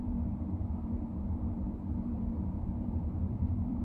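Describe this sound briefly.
Car cabin noise while driving: a steady low rumble of tyres and engine on the road.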